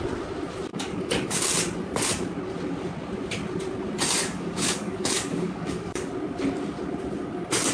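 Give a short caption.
Gas-shielded arc welder tack-welding a square steel tube frame: a run of short bursts of arc crackle over a steady hum.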